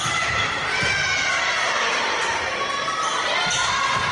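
Volleyball rally in a gymnasium: a few dull thuds of the ball being hit, with players calling and spectators shouting and cheering.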